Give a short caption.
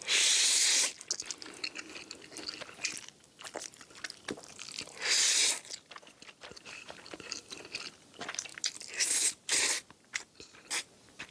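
Close-miked eating of jjapaghetti black bean noodles.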